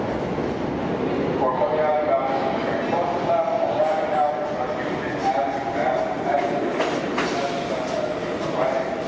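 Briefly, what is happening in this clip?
New York City subway trains in a station.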